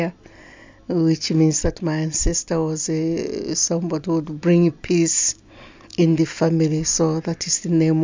Trained as a nurse, and a leprosy controller in her district, Mrs Kalichi didn’t have plans leaving her job and ordinary family life. The male folk among the royal family refused to take up the vacant position of the chief... Eli Mwiinga Namazuminana Kalichi became Chiefteness Mwenda of Chikankata in 2006. In this interview, she unravels for us why she took the step that her brothers refused, and what it meant for her life to take up the traditional leadership position as a woman, and become the first ever Chiefteness in Southern Province… Today, Chiefteness Mwenda is i.a. Deputy Chair of the house of Chiefs...
Southern Province, Zambia, 4 September 2018